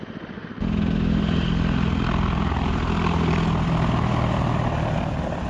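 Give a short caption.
Military attack helicopters' rotors and turbine engines running, heard across several abrupt cuts: first a Ka-52's coaxial rotors turning on the ground.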